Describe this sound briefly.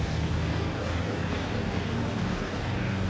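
Road traffic: car and truck engines running and passing on a busy street.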